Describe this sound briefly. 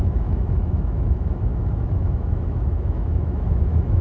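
Steady low rumble of a car travelling at highway speed, heard from inside the cabin: road and engine noise.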